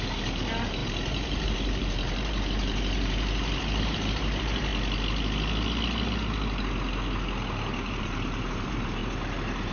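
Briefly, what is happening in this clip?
Truck engine idling steadily.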